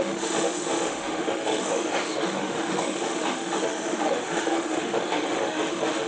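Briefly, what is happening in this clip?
Freight train's hopper wagons rolling past at a level crossing: steel wheels rumbling on the rails, with irregular knocks as the wheels cross rail joints.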